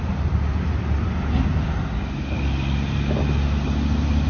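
Steady low rumble of a motor vehicle engine running, with a steadier hum and a faint high whine joining about halfway through.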